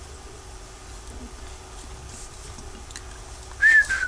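Pilot FriXion gel pen drawing lines on sketchbook paper, faint over a low steady room hum. Right at the end a short, louder whistle-like note that falls in pitch.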